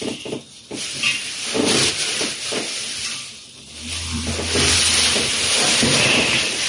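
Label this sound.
rustling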